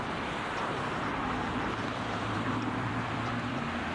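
Boeing 787 Dreamliner's jet engines making a loud, steady roar as the airliner comes in to land just above the runway.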